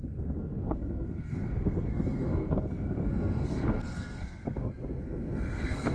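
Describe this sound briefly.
A snowmobile engine droning in the distance and growing louder as the sled approaches, under a heavy low wind rumble on the microphone.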